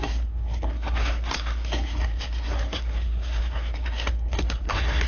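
Hands handling the clear plastic envelope pages of a ring binder: soft rustling with a few light, short clicks, over a steady low hum.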